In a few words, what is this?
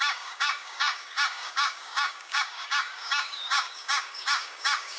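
goose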